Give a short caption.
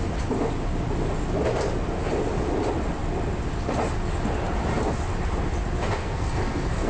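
Meitetsu electric train running at speed, heard from inside the front cab.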